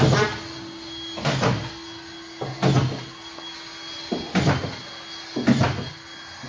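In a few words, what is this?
screw gun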